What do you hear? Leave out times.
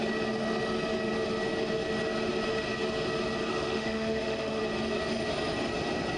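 Airbus A320neo's twin turbofan engines running at taxi power: a steady jet whine with several held tones.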